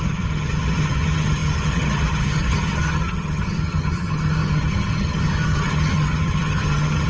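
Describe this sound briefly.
Outboard jet motor on a jet sled running steadily under way, a constant low drone with no change in speed.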